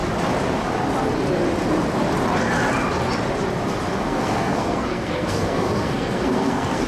Sushi-Takeaway in der Wartehalle des Heilgenstadt Bahnhofs.